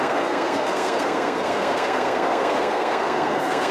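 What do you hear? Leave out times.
New York City subway 6 train running at speed through a tunnel, heard from inside the car: a steady loud rumble of wheels on rails with the clickety-clack of wheels passing over rail joints.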